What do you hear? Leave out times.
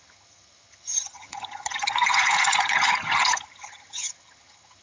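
Water sloshing and gurgling against the camera as it dips under the surface.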